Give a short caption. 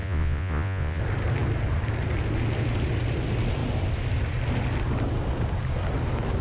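Wind buffeting the microphone of a sport motorcycle under way at road speed: a steady, loud, deep rumble with the bike's running noise mixed in.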